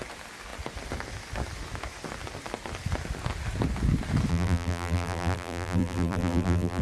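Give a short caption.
Rain falling on leaves and foliage, with many individual drops ticking close to the microphone.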